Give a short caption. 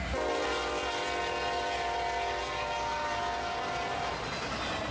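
Locomotive air horn sounding a chord: a long blast, a brief blip.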